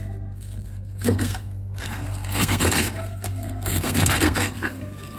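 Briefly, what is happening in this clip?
Kitchen knife slicing through napa cabbage on a plastic cutting board.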